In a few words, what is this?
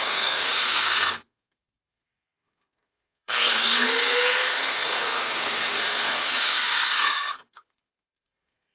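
angle grinder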